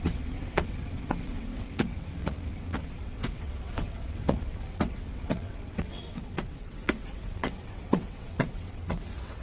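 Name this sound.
dirt crushing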